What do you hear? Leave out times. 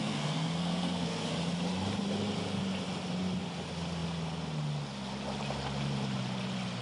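Toyota Tacoma pickup's engine revving up and down as it drives through a shallow river, with water splashing around its tyres.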